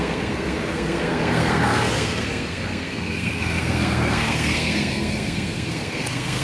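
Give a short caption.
Motor vehicle engines running, the sound swelling and fading several times as in passing road traffic.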